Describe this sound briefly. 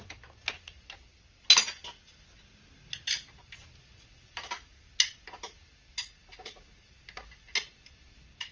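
Irregular sharp metallic clicks and clinks of hand tools on a scooter's metal CVT cover.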